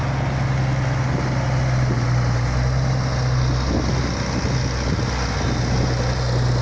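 Race truck's diesel engine running at low revs as it rolls slowly past: a steady, deep drone that lifts a little near the end.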